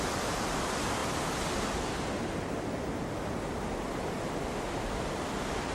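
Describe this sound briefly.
Ocean surf: waves breaking and washing in as a steady hiss of white water.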